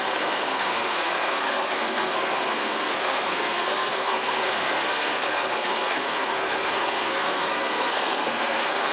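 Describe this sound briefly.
Steady road noise of a car driving at speed, heard from inside the car: an even rush of tyre and wind noise with no change in pace.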